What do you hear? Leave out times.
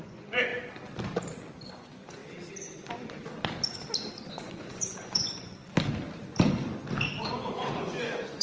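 A basketball bouncing again and again on a hardwood gym floor, each bounce sharp and echoing in the large hall, with players' voices calling out between them.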